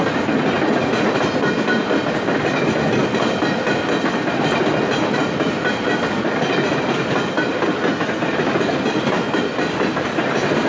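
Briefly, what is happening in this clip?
Empty open-top steel coal cars of a long freight train rolling past, their wheels clicking and clattering steadily on the rails.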